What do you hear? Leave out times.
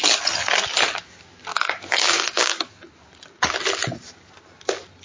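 Peso coins rattling and clinking inside a small piggy bank as it is shaken in bursts, a few dropping out at a time because the hole cut in it is small.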